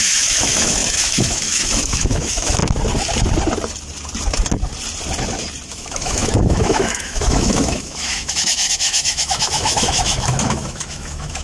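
Domestic pigeons cooing in their loft, low murmuring calls coming and going, with scattered sharp taps and clicks.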